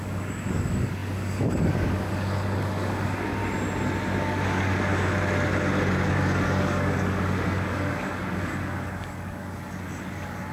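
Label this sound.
aircraft engine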